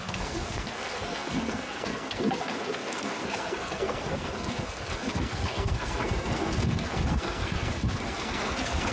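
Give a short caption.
Water rushing and splashing along the wooden hull of a Welsford Pathfinder yawl sailing through choppy water.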